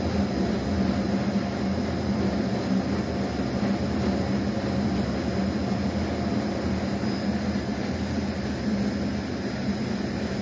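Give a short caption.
Flexible screw (spiral) feeder switching on abruptly and running steadily, a continuous mechanical hum with a low drone and faint high whine, as the spiral draws dark granules out of its stainless steel hopper.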